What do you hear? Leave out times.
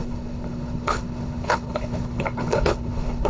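Clear acrylic stamp block tapping against an ink pad and paper and being set down on a craft mat: a handful of separate sharp taps.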